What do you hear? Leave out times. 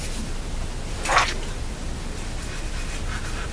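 Muhle R89 double-edge safety razor with a Laser Ultra blade scraping through two and a half days of stubble on the first pass.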